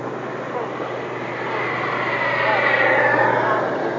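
Radio-controlled model airplane flying past: a faint whine that swells and bends in pitch, loudest about three seconds in, then starts to fade.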